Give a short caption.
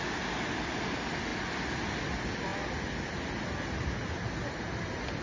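Steady rush of ocean surf breaking on the beach below.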